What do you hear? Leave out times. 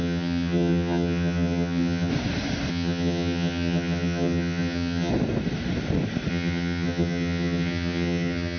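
Passenger coaches of a locomotive-hauled Intercity train rolling past, wheels rumbling on the rails with repeated surges of clatter.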